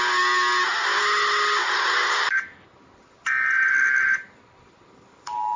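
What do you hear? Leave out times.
Emergency alert tones.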